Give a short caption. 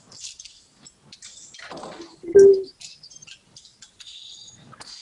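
Carabiners and other climbing hardware clinking and rustling faintly as they are unclipped from a climbing harness.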